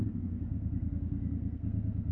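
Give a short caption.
Triumph Scrambler 1200 XC's parallel-twin engine running at low speed close to the microphone, with four short blips of throttle spread through, otherwise running steadily at low revs.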